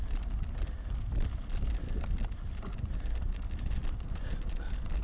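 Wind buffeting the microphone over the rumble and small rattles of a mountain bike rolling along a grassy dirt track.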